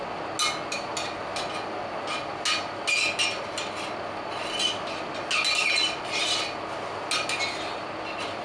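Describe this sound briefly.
Cleaning rod and cloth patch rubbing and scraping along the inside of a Remington 870 shotgun barrel, in a string of short, uneven strokes.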